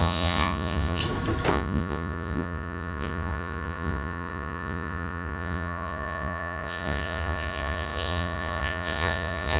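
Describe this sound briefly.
Interior running sound of an ASEA M31 thyristor-controlled tram: low wheel-and-motor rumble under a steady whine of several tones, with a few short hisses.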